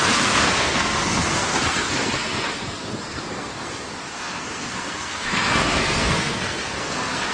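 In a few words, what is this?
ocean waves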